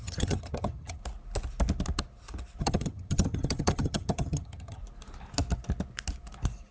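Typing on a computer keyboard: a quick, irregular run of keystroke clicks that thins out and stops near the end.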